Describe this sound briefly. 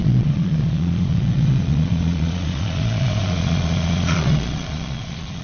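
1983 Buick Regal's carbureted engine idling steadily.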